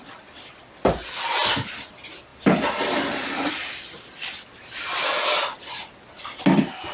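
Rummaging in a plastic bucket: three sharp knocks, with stretches of rustling between them.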